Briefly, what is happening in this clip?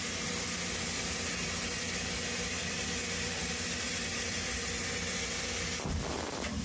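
Mazak Integrex 100-IV ST's milling spindle running at 12,000 rpm with a steady high whine.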